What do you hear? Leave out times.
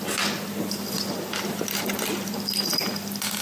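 A Bengal kitten pawing and batting a small plastic Lego piece on a wooden floor: faint, scattered light clicks and taps.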